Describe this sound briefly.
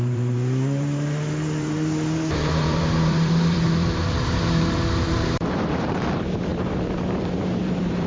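Yamaha WaveRunner personal watercraft's four-stroke engine accelerating.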